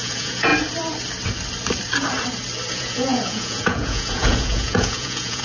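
Sausage sizzling as it browns in a cast-iron skillet, with a knock under half a second in and two sharp cracks about three and a half and four and a half seconds in, the second the loudest: an egg being cracked against the paper-towel-covered counter.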